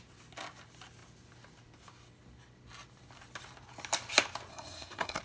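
A small cardboard product box being handled and opened by hand: quiet rustling and scraping of cardboard, then a cluster of sharper clicks and taps about three and a half seconds in.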